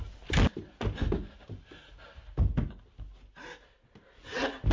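Four loud, sudden thumps and knocks, with heavy panting breath between them.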